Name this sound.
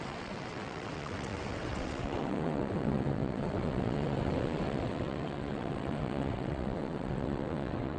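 waves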